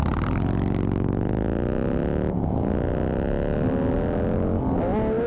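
Harley-Davidson Street Glide's Milwaukee-Eight 135 V-twin pulling hard under acceleration, its pitch climbing steadily for about five seconds. Near the end the pitch dips briefly and then climbs again quickly.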